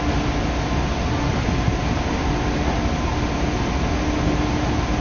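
Electric passenger train in motion, heard from inside the carriage: steady running noise of the wheels on the rails with a low steady hum.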